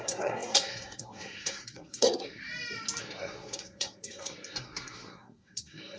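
Several high, wavering animal cries that bend and fall in pitch, with a single sharp knock a little over two seconds in.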